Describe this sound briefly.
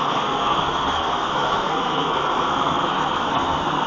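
Vintage brass gasoline blowtorch burning after being relit, its burner giving a steady, loud rushing hiss.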